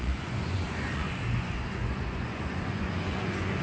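Steady street traffic noise with a heavy low rumble.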